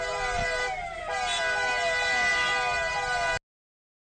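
Police convoy vehicle siren sounding, a falling wail repeating about twice a second over a steady lower tone. It cuts off suddenly near the end.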